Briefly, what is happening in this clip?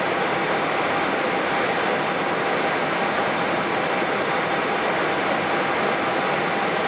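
Steady drone inside an Airbus A320-214 cockpit while taxiing: the engines at idle thrust with the cockpit ventilation fans, and an even whine running through it.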